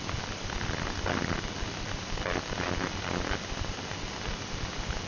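Loud, steady hiss of a poor-quality microphone, with faint, muffled pitched sounds about one, two and three seconds in.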